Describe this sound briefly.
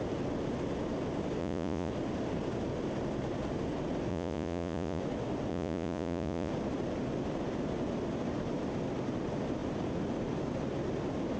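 Lockheed C-130 Hercules's four turboprop engines and the rush of air heard from inside the aircraft in flight: a loud, steady noise that does not change.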